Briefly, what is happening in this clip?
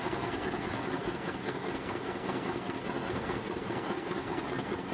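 1925 American LaFrance Type 75 pumper's engine running steadily while it drives the fire pump at draft, with a hose stream flowing. It is loud, with a fast, even beat of exhaust pulses.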